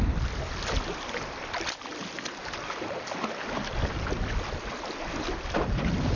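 Wind buffeting the microphone over choppy water, easing for a couple of seconds midway, with several sharp splashes of water against the boat and at the surface.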